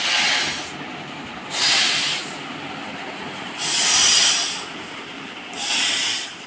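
Latex balloon being blown up by mouth: four breathy puffs of air pushed into it, about one every two seconds.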